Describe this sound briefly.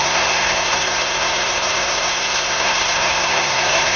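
A steady, even hiss with faint steady hum tones under it, unchanging throughout.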